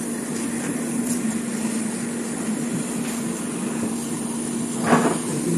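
Handheld hot-air gun running steadily, its fan blowing with a constant hum and airy hiss as it heats the phone's glass back to soften the adhesive. A brief louder thump about five seconds in.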